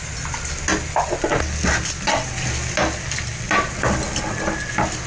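Steel spoon scraping and clicking against a frying pan as chopped onion and capsicum are stirred, in irregular strokes about two or three a second, over a faint sizzle of frying.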